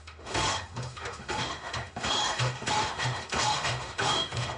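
Repeated metallic clanks and clinks as a steel exhaust pipe is worked and knocked about under the back of a car, sharp knocks coming every half second or so.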